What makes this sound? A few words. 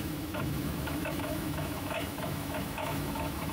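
ticking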